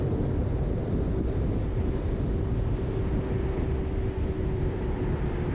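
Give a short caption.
Jeep Rubicon on the move: steady engine, tyre and road noise with wind buffeting the microphone, the engine note drifting a little up and down.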